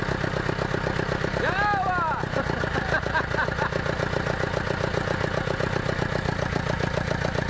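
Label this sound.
tractor engine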